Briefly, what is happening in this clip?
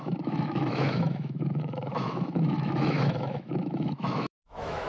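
Lions roaring, several rough roars swelling and overlapping one after another.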